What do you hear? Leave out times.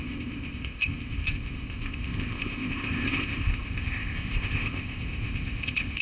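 A vehicle's engine running steadily while cruising, heard from on board, with four sharp clicks spread through.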